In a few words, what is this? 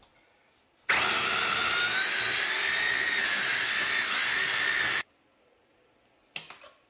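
food chopper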